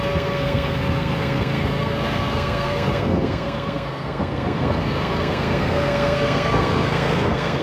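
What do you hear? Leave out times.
Asphalt curbing machine running steadily as it extrudes a continuous asphalt curb: a constant motor drone with a steady whine that wavers slightly in pitch.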